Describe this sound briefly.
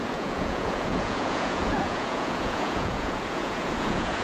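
Surf washing onto a sandy beach, with gusts of wind on the microphone. A faint babble of many people's voices runs underneath.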